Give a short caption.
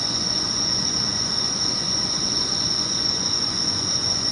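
Steady night chorus of crickets: a continuous high-pitched trill that never breaks, with no fireworks bangs heard.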